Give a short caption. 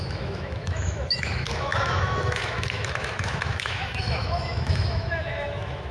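Basketball game on a hardwood gym court: the ball bouncing repeatedly as it is dribbled, with players' shouts coming and going.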